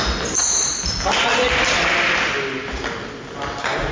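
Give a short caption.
Table tennis rally: the ball clicking back and forth off bats and table in quick runs of sharp ticks. Between rallies come louder bursts of indistinct voices.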